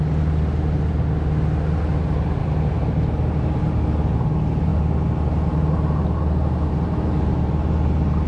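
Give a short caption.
Boat's outboard motor running steadily while underway, a low even drone over the rush of the moving boat.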